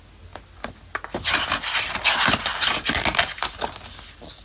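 DVD box set packaging being handled and torn open: a dense rustling tear lasting about two and a half seconds, with light clicks before and after.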